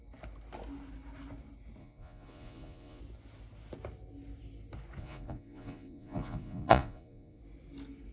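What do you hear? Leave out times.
Typing on a computer keyboard in uneven bursts of keystrokes.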